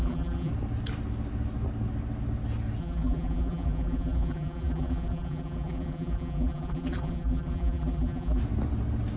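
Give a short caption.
Low-floor city bus engine idling steadily, heard from inside the passenger cabin.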